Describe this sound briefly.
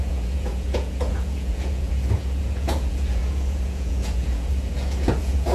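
Aquarium air-driven filtration: a steady low hum of the equipment, with scattered small pops and ticks of air bubbles breaking at the water surface at irregular intervals.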